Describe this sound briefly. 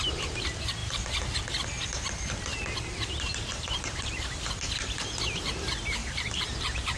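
Birds chirping and calling over a steady low background rumble.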